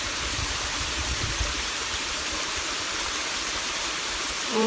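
Steady outdoor hiss, with low rumbling bumps during the first two seconds; a person hums "mmm" near the end.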